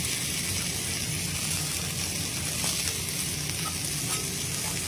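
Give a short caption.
Steak searing on a flat steel griddle: fat sizzling steadily, swelling louder at times, with a few light clicks.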